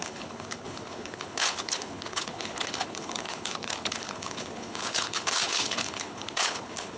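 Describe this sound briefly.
A white plastic V-Cube 5x5x5 puzzle being turned by hand: irregular runs of quick clicks and clacks as its layers snap round, with short pauses between runs.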